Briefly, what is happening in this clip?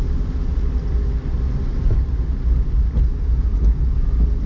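Car driving slowly along wet city streets, heard from inside the cabin: a steady low rumble of engine and tyres on the wet road.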